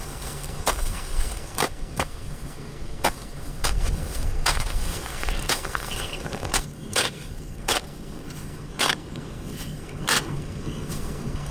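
A long-handled hoe chopping into grassy soil: about a dozen sharp strikes, irregularly spaced, roughly one a second.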